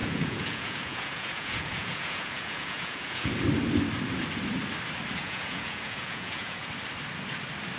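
Heavy rain falling steadily, with low rumbles of thunder: a short one at the start and a louder, longer one about three seconds in.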